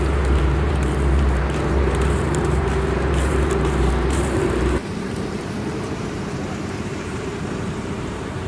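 Steady low mechanical rumble, like a vehicle engine running, that cuts off abruptly about five seconds in, leaving a quieter outdoor background.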